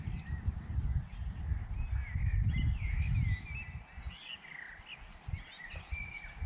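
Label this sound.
wind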